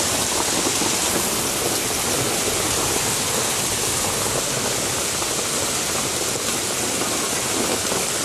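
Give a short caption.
Heavy rain mixed with hail pouring down onto a paved street, a steady dense hiss without letup.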